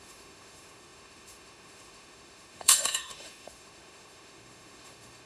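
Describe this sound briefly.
Hands working wet raw ground-meat mixture in a stainless steel mixing bowl and rolling it into meatballs: soft, squishy handling over a steady faint hiss.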